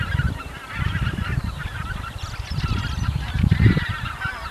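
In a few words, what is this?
goose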